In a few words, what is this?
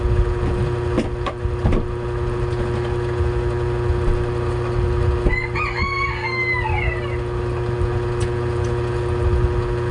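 rooster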